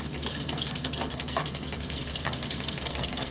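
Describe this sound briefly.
Hexbug Aquabot robotic fish running in a water tank: the small battery motors buzz steadily, with scattered light clicks.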